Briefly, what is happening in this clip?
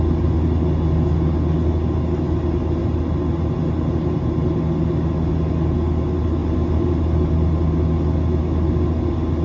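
Steady low drone of an airliner's jet engines and rushing air, heard from inside the passenger cabin during the climb after takeoff.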